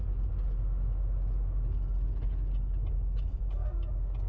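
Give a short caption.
Steady low drone of a Volvo VNL semi truck's diesel engine and road noise, heard from inside the cab while driving.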